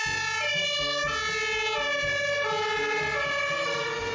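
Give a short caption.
Two-tone sirens of German fire engines sounding, stepping back and forth between a high and a low pitch, with engine noise underneath.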